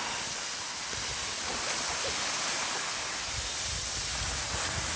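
Steady hiss of skis sliding over packed snow, with wind rumbling on the microphone, growing stronger near the end.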